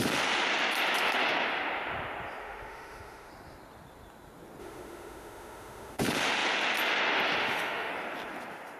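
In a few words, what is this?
rifle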